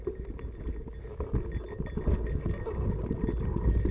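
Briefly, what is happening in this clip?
A mountain bike climbing rocky singletrack, heard from a camera carried by the rider: a steady low rumble of wind and handling on the microphone.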